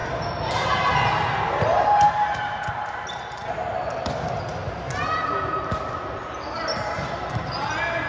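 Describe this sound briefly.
Indoor volleyball rally in a large gym hall, echoing: players calling and shouting, with sharp smacks of hands on the ball and short high squeaks of shoes on the hardwood floor.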